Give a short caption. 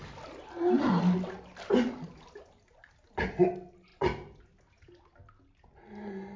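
Water sloshing and splashing in a bathtub as a person moves about lying in it.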